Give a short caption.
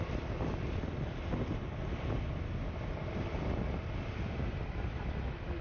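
Steady rushing wind noise on the microphone, with a faint steady hum running under it.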